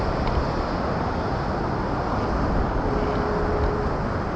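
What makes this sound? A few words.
wind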